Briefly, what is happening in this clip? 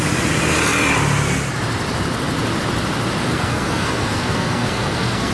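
Road traffic: vehicle engines and tyres running past in a steady stream.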